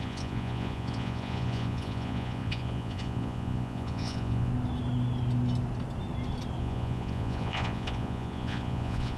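Wind noise on the microphone over a steady low hum, with scattered light metallic clinks and a few sharper knocks near the end.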